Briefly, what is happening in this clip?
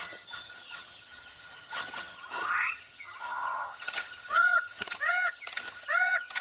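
Tropical rainforest animal sounds.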